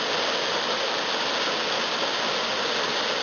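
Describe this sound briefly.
Small mountain waterfall pouring over rock into a pool: a steady, loud rush of falling water with no let-up.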